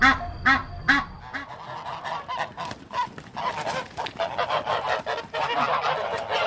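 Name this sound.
goose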